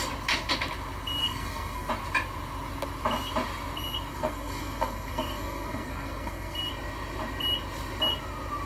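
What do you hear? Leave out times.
Inside a passenger elevator car.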